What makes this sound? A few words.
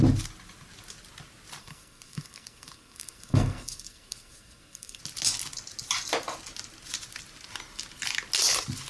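plastic wrap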